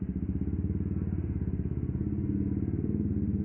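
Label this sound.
engine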